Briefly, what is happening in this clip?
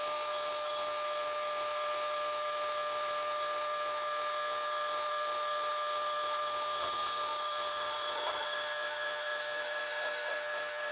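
Bobcat T66 compact track loader running under load, a steady mechanical whine from its engine and hydraulics.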